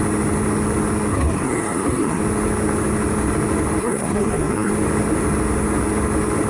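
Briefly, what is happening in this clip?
Bench mill/drill spindle running a 3 mm end mill as it cuts into a steel part, a steady motor hum with a thin high whine.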